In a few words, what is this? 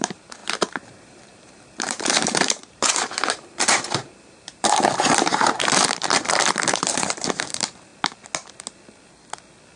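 snack wrapper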